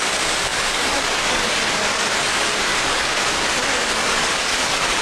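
Indoor decorative fountain: a row of water jets spurting and splashing into a basin, a steady loud rush of water that cuts off abruptly near the end.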